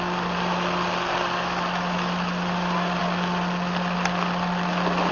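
An engine running steadily at one constant low pitch, over a continuous hiss of heavy rain.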